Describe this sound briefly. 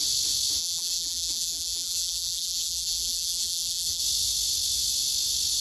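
A male cicada calling for a mate with one loud, continuous, high-pitched buzz.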